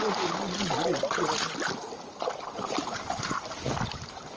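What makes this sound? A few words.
sieve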